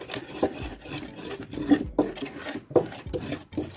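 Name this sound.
pestle and bowl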